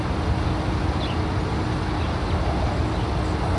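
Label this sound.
outdoor ambience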